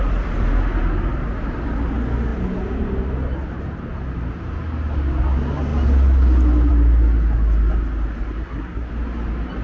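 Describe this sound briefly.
Cars going by on a road.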